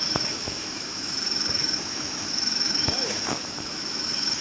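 Steady high-pitched drone of forest insects, with a few faint clicks and a brief snatch of low voices about three seconds in.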